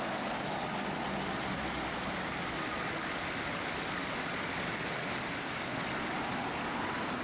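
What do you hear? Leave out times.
Water of a small pondless waterfall spilling and splashing over rocks into a stony streambed, a steady, even sound.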